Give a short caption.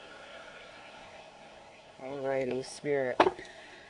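A woman's deep cleansing breaths.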